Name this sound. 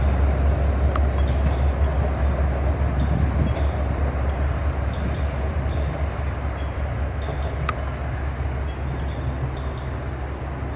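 train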